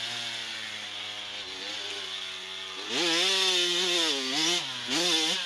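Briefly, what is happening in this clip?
2009 Kawasaki KX supermini's two-stroke single-cylinder engine revving hard and dropping back, over and over, as the bike laps a dirt circle track; about five loud surges of rising revs, each falling away again. Heard from a helmet-mounted camera.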